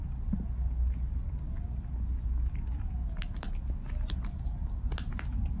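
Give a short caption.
Prairie dog nibbling and crunching a dry, cracker-like snack held in its paws: faint, scattered crunchy clicks, a few of them sharper, over a low steady hum.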